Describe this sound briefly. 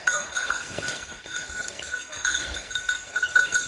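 A bird dog's collar bell ringing, jingling irregularly as the dog hunts through thick cover. Crackling brush and footsteps through undergrowth run under it.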